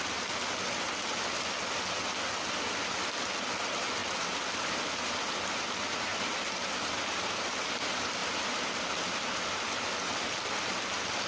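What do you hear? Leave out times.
Steady rain falling, an even hiss that holds at one level without breaks.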